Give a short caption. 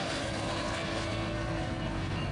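Claas Jaguar 950 self-propelled forage harvester chopping maize under load: a steady heavy engine drone with the held whine of the chopping drum and crop blower.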